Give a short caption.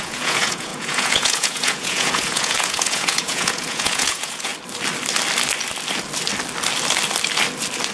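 Crunchy foam-bead slime (clear and yellow slime packed with small polystyrene balls) being stretched, pulled apart and squeezed by hand, giving a steady stream of crackles and small pops.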